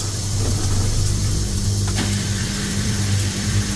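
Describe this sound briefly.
Washing machine running.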